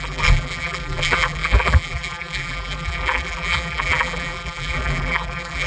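Skiers shuffling in ski boots on packed snow while carrying skis and poles, giving irregular knocks and clacks over a steady low rumble.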